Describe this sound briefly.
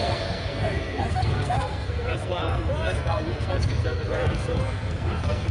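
Basketball game in a gym: a ball bouncing and sneakers on the hardwood court amid indistinct voices of players and spectators.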